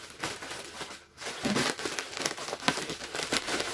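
Plastic wrapping crinkling and rustling as a rolled, plastic-packed bundle is handled and worked open by hand. It goes quiet briefly about a second in, then resumes as a dense crackle.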